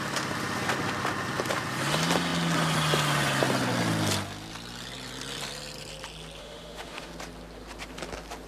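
A motor vehicle engine runs loudly, its pitch rising and then falling away, and it cuts off abruptly a little over four seconds in. A quieter stretch with a low steady hum and faint scattered ticks follows.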